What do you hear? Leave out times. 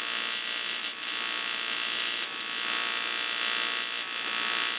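TIG welding arc on aluminium, run on AC: an unbroken, steady electric buzz as the weld is laid.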